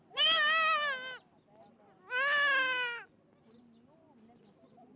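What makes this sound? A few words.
goat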